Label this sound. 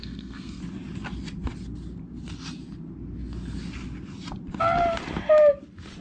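tissue paper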